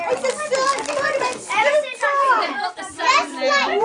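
Children's voices talking over one another, high-pitched.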